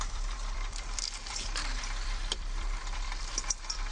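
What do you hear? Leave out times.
Metal rotisserie skewer clinking and scraping against a stainless steel bowl as pieces of cooked chicken are slid off it.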